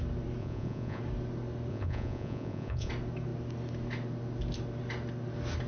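Silicone spatula stirring thick, wet glue slime in a ceramic bowl: irregular squelches and scrapes, with a sharp tap of the spatula against the bowl just after the start.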